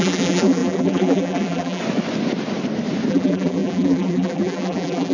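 Wind buffeting the microphone over the steady rush of sea surf breaking against a rock seawall.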